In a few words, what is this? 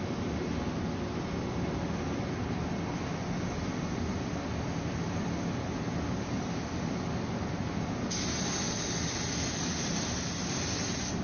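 paint spray gun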